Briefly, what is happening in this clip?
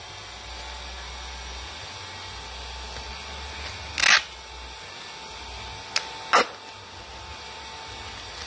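About six sharp clicks and brief rustles from handling the packaging around a gemstone as it is secured for sending, spread unevenly over a steady low hum.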